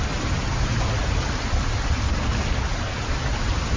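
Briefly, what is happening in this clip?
Recording of steady rain with thunder rumbling low underneath.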